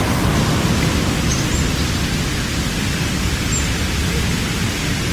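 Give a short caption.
Steady low background noise with a few faint, short, high bird chirps.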